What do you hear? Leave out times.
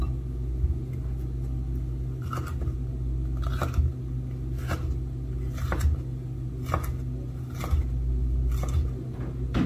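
Chef's knife slicing bell pepper into strips on a bamboo cutting board.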